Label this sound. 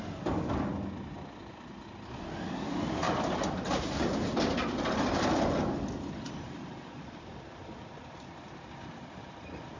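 garbage truck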